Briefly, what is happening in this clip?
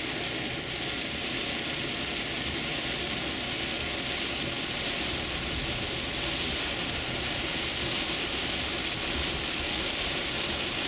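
Heavy rain falling on a car's roof and windshield, heard from inside the cabin as a steady hiss, with a low rumble of the moving car underneath.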